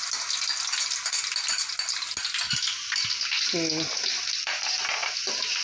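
Minced garlic frying in hot oil in an aluminium wok: a steady crackling sizzle, with a few small clicks of a metal slotted spatula stirring it against the pan.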